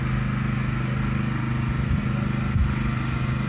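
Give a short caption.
A motor running steadily at an even pitch.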